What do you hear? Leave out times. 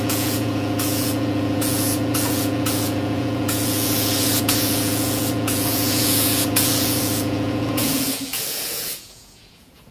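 Gravity-feed spray gun spraying paint in passes.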